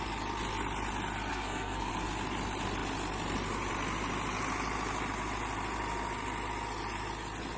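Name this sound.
tractor engine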